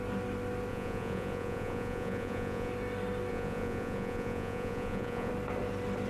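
Steady electrical hum made of several fixed tones over a low drone, with a faint click near the end.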